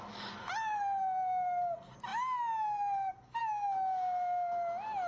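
A high, drawn-out whining howl: three long notes, each jumping up at the start and sagging slowly, with short breaks between them; the last one wavers up briefly near the end.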